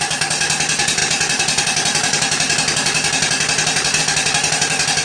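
Single-cylinder model traction engine running fast on compressed air: a rapid, even beat of exhaust puffs, about ten a second.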